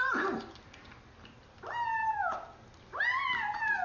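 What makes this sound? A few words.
cat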